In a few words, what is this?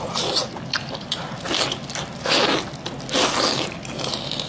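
eating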